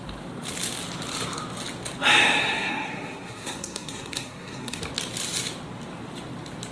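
Playing cards being handled: rustling and short clicks as hands of cards are picked up and sorted, with one louder crinkle about two seconds in.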